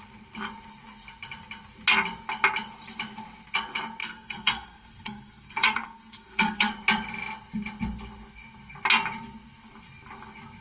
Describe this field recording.
aluminum column holding big concert cage's roof. contact microphone